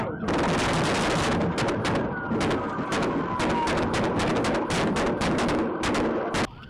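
A long, loud string of gunshots in quick succession, sharp cracks over a constant din, with a police siren wailing under it. It cuts off abruptly about six and a half seconds in, leaving a quieter siren wail.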